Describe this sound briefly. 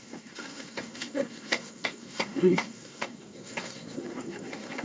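Newborn piglets suckling at a sow: a run of small wet clicks and smacks with straw rustling.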